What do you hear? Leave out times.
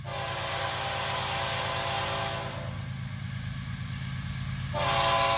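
Air horn of a freight train's lead GE ES44C4 diesel locomotive sounding three blasts, long, short, long, the closing pattern of a grade-crossing signal, over the growing rumble of the approaching diesel engines. After the last blast the locomotives pass and the rumble and rail noise of the cars go on.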